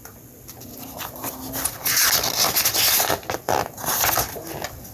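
Paper pages of a picture book rustling and crackling as they are turned, in a run of bursts from about one and a half seconds in until near the end.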